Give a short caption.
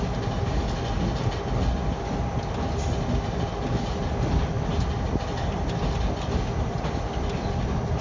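Diesel locomotive rolling along jointed track: a steady, loud low rumble with a faint steady hum over it, and sharp clicks and knocks at irregular intervals from the wheels on the rails.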